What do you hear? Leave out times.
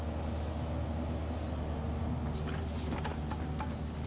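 Kubota KX71 mini excavator's diesel engine running steadily, with a few sharp knocks as it works.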